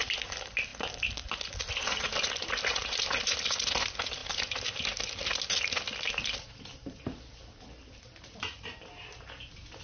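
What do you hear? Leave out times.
Egg frying in hot oil in a wok, sizzling and crackling.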